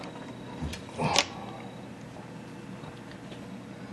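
Wooden clock case being handled, most likely its door being opened: a click just before a second in, then a short knock and rattle about one and a half seconds in, over a steady room hum.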